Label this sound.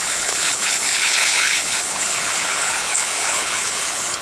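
wet sanding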